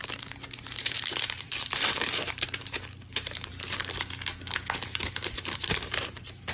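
Foil wrapper of a Magic: The Gathering booster pack being torn open and crinkled, a dense run of crackling that is loudest a second or two in and then goes on in smaller crinkles.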